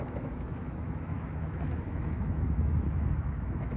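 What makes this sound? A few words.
traffic noise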